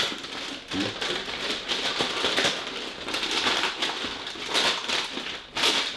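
Shiny red gift bag and its tissue paper rustling and crinkling as a present is pulled out, a run of quick crackles with several louder ones in the second half.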